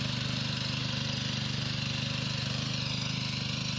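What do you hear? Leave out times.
Small engine of a homemade walk-behind tractor running steadily under load as it pulls a plough through soil.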